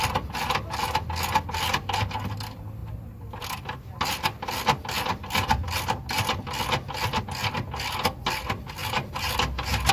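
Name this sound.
ratchet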